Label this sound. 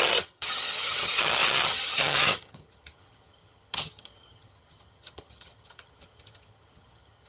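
cordless drill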